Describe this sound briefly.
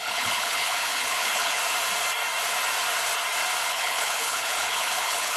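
Handheld hair dryer running, blowing over the open surface of an aquarium.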